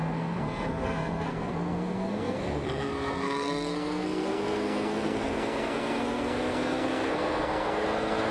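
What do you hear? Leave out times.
Tuned street cars at full throttle: engine revs climbing through the gears, each quick upshift dropping the pitch, with wind and road noise building at speed.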